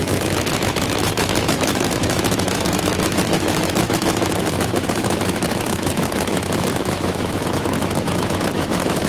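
Nitro-burning funny car engines running at the drag strip starting line, a loud, fast, dense crackle that holds steady throughout.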